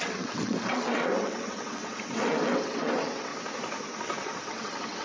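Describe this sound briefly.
Men straining as they lever a heavy log onto a tractor trolley with an iron bar: five short bursts of calls and grunts.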